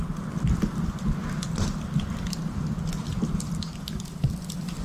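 Wood campfire crackling faintly, with scattered pops; the two sharpest come about half a second and one and a half seconds in. A low steady hum runs underneath.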